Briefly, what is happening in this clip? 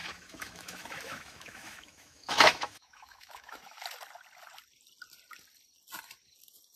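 Footsteps and rustling of a person moving through mud and brush at a pond's edge, with several sharp knocks or splashes.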